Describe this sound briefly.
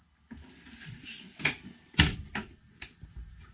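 Teak-and-holly floor hatches in a boat's cabin sole being worked by hand: a few sharp knocks and clunks of the hatch lids and latches.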